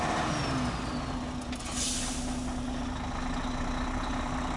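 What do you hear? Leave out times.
Diesel truck engine pulling a loaded low-loader.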